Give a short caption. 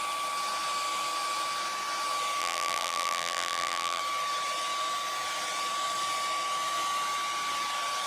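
Handheld hair dryer blowing air onto wet acrylic paint on a canvas. It makes a steady hiss of rushing air over a constant high whine from its motor.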